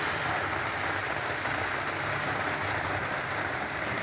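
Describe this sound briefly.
Model Class 47 locomotive hauling a train of model coaches around a model railway layout: a steady whirring and rattling of the motor and wheels on the track, swelling slightly now and then.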